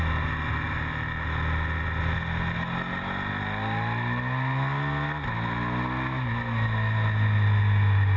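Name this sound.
motorcycle engine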